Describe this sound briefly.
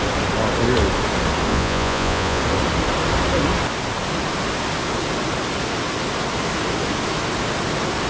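The Rhine Falls waterfall rushing, a steady dense roar of falling water.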